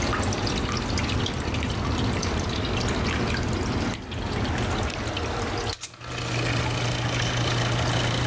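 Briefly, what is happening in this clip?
Water trickling and splashing steadily into a flooded basement sump pit.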